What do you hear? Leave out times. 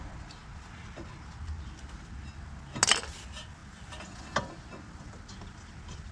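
Hand ratchet wrench clicking while a rear brake caliper bracket bolt is backed out.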